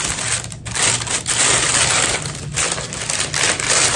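Paper wrapping crinkling and rustling in the hands as it is unfolded from around an artwork, in uneven bursts.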